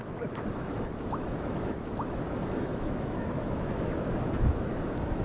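Steady rushing of a fast-flowing river, a constant even wash of water noise.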